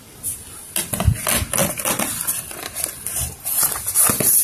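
Mediabook packaging being handled and closed: a string of sharp clicks, taps and papery rustles of the cardboard book and its disc tray, the loudest about a second and a half and two seconds in.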